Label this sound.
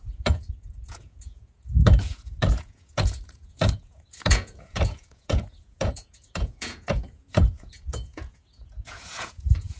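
knocking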